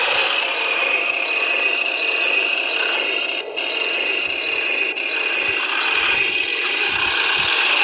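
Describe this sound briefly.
Heng Long 1:16 scale RC tank driving, its small electric drive motors and gearboxes whirring while the plastic tracks rattle and scrape over loose gravel and stones.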